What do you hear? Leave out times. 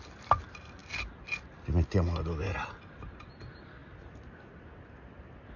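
Soft rubbing and scraping as a porcini mushroom is worked loose from the forest soil by hand.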